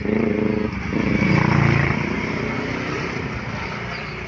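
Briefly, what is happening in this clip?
A motorcycle passes close by.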